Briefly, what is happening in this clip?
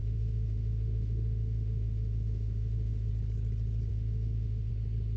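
BMW E70 X5M's twin-turbo V8 idling steadily after a cold start, its exhaust note coming through catless downpipes and an MR Supremo exhaust.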